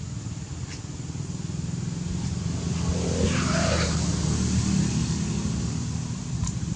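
A motor vehicle passing by: a low engine rumble that swells to its loudest about halfway through and then fades.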